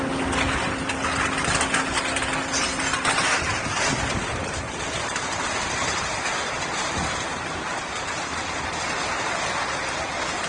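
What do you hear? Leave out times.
Aluminum can baling line running: the belt conveyor and hydraulic drive give a steady mechanical noise, with the rattle and clatter of scrap aluminum cans riding up the conveyor.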